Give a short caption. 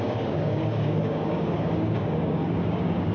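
Racing trucks' engines running in a steady, unbroken drone.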